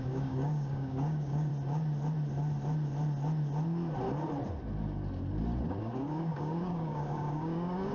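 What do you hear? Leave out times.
Opel Corsa rally car's engine heard from inside the cabin.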